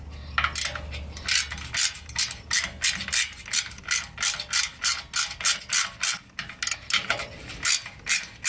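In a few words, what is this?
ratchet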